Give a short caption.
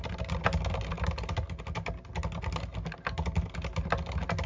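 Deck Francium mechanical keyboard with silent red (low-noise linear) switches and PBT keycaps being typed on steadily, a dense run of keystrokes with a few short pauses. The switches are stock, not lubricated.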